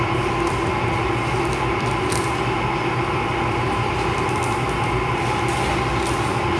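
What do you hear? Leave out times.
Clear adhesive tape being slowly peeled off a tabletop, heard as faint scattered crackles over a steady room hum made of several constant tones.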